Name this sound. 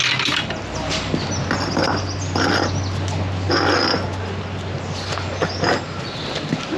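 handling knocks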